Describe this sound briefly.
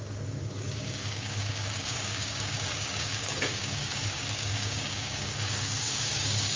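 Vegetables sizzling as they fry in oil in an aluminium kadai, stirred with a spatula.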